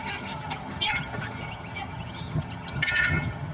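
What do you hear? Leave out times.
Distant voice of a dog-agility handler calling to the dog outdoors, with short high chirping calls and a few sharp clicks.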